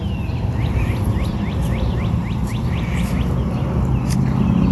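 A bird calling: a run of short rising chirps, about four a second, over a low steady rumble.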